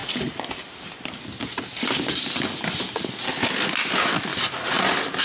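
Tissue paper rustling and crinkling as it is handled and pulled out of a box, with scattered sharp crackles, the loudest about four seconds in.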